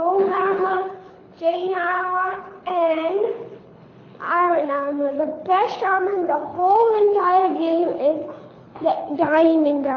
Beacon House Society Rd, Beacon House Society, Lahore, Punjab, Pakistan - my view
19 July 2018, ~08:00